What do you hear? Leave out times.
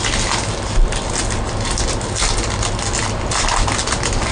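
2022-23 Upper Deck Synergy hockey card pack wrappers crinkling and tearing as packs are opened, with scattered light clicks and swishes of cards and packaging being handled.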